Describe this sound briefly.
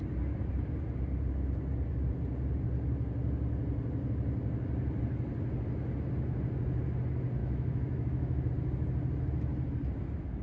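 Truck cab at motorway speed: the steady low rumble of the diesel engine mixed with tyre and road noise.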